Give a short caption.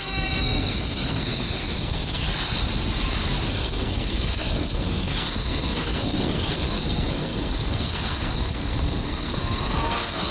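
Wind buffeting the microphone of a bicycle-mounted camera over tyre and road noise while riding, with many small rattles and clicks.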